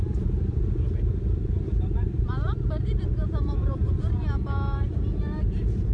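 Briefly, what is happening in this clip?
Loud, steady low rumble on the open deck of a passenger ferry, with passengers chatting in the background.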